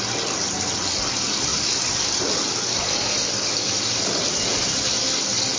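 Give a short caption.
Chicken deep-frying in the oil of an electric deep fryer.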